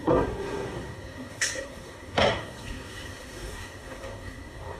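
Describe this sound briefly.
Kitchen clatter: about five separate knocks and clinks of kitchenware.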